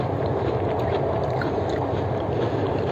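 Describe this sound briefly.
Chewing with small mouth clicks, and fingers squishing and mixing rice and dal on a steel plate, over a steady background rumble.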